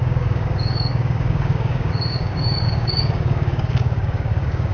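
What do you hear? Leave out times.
Ride on a motorbike.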